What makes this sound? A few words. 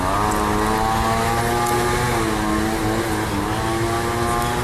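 engine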